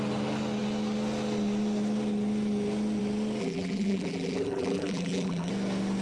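Ford Super Duty pickup's diesel engine running hard at high, steady revs under full load while dragging a weight-transfer pulling sled. It is a loud, even drone that eases very slightly in pitch near the end.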